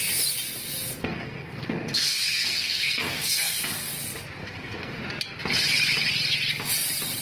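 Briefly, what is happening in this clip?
Carbon dioxide gas hissing from a cylinder's valve into a soda bottle as the water is carbonated.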